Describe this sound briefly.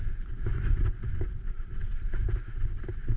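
Wind buffeting the microphone while a Graziella folding bike bounces fast down a bumpy grassy trail, its frame and parts rattling with frequent sharp knocks over the ruts.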